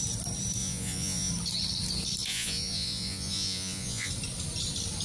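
A plastic toy train locomotive being handled, giving a few sharp clicks, over a steady low outdoor rumble with faint high chirping.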